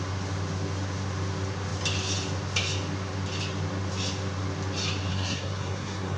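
A metal utensil scrapes and clanks against a wok about seven times at an uneven pace, over a steady mechanical hum from the kitchen.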